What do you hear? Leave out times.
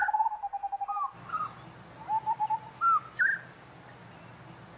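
Indian scimitar babbler calling.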